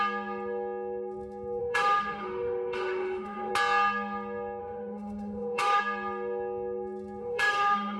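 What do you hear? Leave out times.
The 1939 Pasqualini-cast church bells ringing close up in the belfry.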